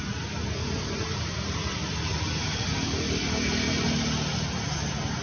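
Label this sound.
background noise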